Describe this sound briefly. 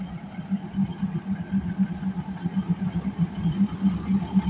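Diesel engine of a stationary passenger train idling, a steady pulsing low throb that grows louder.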